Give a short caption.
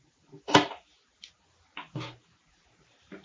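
Scissors cutting through fabric on a tabletop, a series of short, unevenly spaced snips as the neckline is trimmed.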